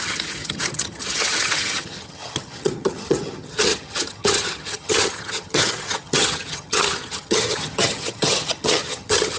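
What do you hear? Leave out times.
Slime being squeezed, cut with a knife and pressed by hand, giving dense quick crackling, popping and crunching.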